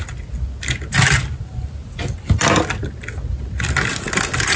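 Scattered scratches and clicks on a corrugated cardboard mat as a Japanese rhinoceros beetle and a giant stag beetle are prodded and handled, their clawed feet catching on the cardboard. The loudest scrape comes a little over two and a half seconds in, with a quick run of clicks near the end.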